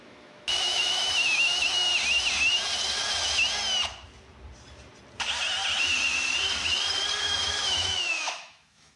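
Power drill boring through steel C-channel held in a bench vise: two runs of about three seconds each, the motor's whine wavering as the bit bites, then a few short bursts near the end.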